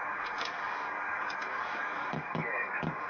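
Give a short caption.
Receiver static from a President Madison CB base station's speaker: a click.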